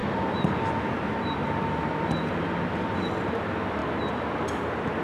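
Steady outdoor noise with wind on the microphone, and one sharp thump of a football being struck about half a second in.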